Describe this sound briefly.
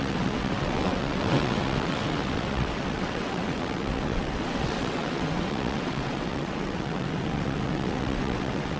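Sea waves breaking and washing against a rocky shore: a loud, continuous rush that swells with each breaking wave.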